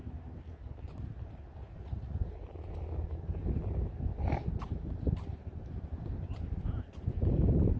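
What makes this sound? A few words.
wind noise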